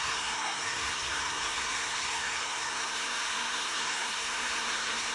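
Corded hammer drill running at a steady speed in regular drill mode, its masonry bit spinning against brick. With the hammer action off, the bit will not go into the brick.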